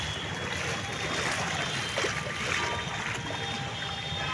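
Floodwater sloshing and splashing as someone wades through it, with a splash at each step.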